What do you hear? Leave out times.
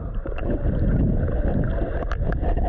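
Sea water sloshing and splashing right against the microphone, with heavy low buffeting and scattered sharp splashes.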